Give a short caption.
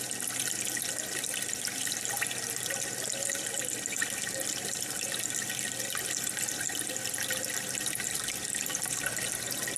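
Aquarium water bubbling and trickling steadily from the air bubbler, a dense run of small pops and splashes, with a faint low hum underneath.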